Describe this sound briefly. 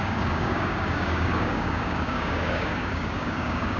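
NSW 81 class diesel-electric locomotive.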